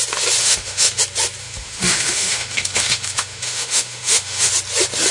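Hands handling a diamond painting kit's packaging and tool kit: light rustling with a string of small irregular clicks.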